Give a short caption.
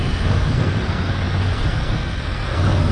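Motorcycle riding on a wet road: heavy wind and road noise over the engine's steady low hum.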